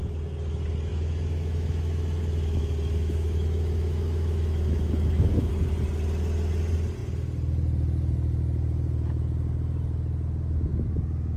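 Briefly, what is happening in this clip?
2021 Porsche 911 Turbo S's twin-turbo flat-six idling steadily with a low hum.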